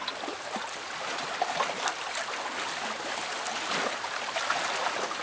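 Sea water lapping and splashing in small waves: a steady hiss with little splashes throughout.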